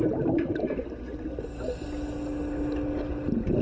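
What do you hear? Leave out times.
Underwater sound in a shark cage: a steady low rush of water.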